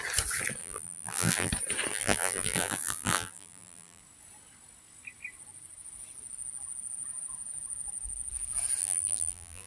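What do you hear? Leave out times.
Rice-field ambience.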